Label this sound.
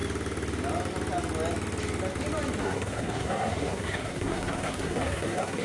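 motorcycle engine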